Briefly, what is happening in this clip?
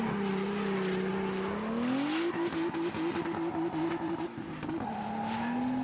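Drift car's engine revving up and down through a drift, over the screech of sliding tyres.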